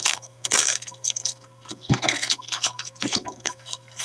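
Crinkling and crackling of a plastic booster-pack wrapper and trading cards being handled, in an irregular run of short crackles.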